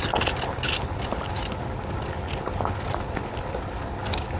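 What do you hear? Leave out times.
Raw potatoes being peeled and cut by hand with knives.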